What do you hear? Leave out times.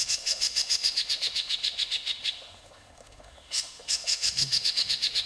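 Grey-cheeked bulbul (cucak jenggot) singing harsh, rasping rattles ('mbeset kasar').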